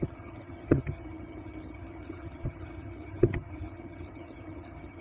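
A handful of short knocks and clicks from hands handling the computer at the desk, loudest about a second in and twice at about three and a half seconds, over a faint steady electrical hum.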